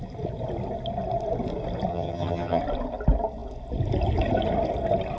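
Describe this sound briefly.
Underwater recording of a scuba diver breathing through a regulator.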